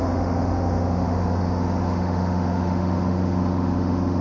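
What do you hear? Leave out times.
Safari 400 helicopter's Titan 390 four-cylinder piston engine and main rotor running steadily, a constant low drone heard from the cockpit.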